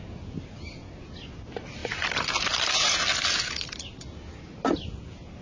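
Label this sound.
snail shells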